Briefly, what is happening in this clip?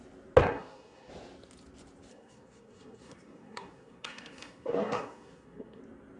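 Handling of a metal can of Raptor bed liner and a schutz applicator gun on a wooden workbench.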